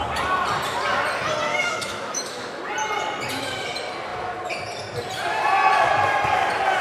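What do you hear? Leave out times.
Live basketball game sound in a gym hall: a basketball bouncing on the hardwood court, with the indistinct voices of players and spectators throughout.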